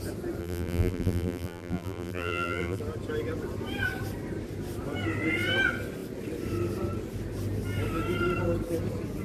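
A cat meowing four times, each a short wavering call a second or more apart, over a steady low background hum.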